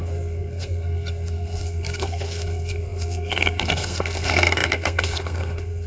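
Paper pages of a CD booklet being turned by hand: a papery rustle with a few crisp flicks a little past halfway, over a faint steady low hum.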